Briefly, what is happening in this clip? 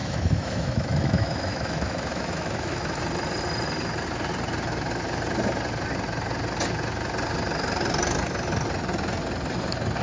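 Mahindra 575 DI tractor's four-cylinder diesel engine idling steadily.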